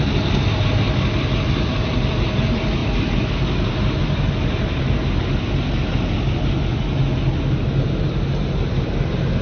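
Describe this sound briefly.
Emergency vehicles' engines idling at a road scene: a steady, continuous low rumble with a thin high tone over it.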